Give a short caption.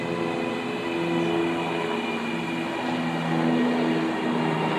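CAF-built CPTM Série 8500 electric train pulling into a station platform, its cars running past close by as it slows. A steady high whine sits over lower humming tones that shift in pitch.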